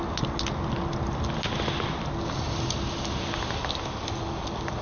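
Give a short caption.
Campfire coals crackling faintly, with a few sharp pops.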